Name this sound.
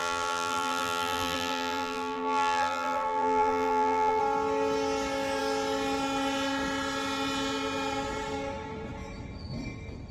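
train horn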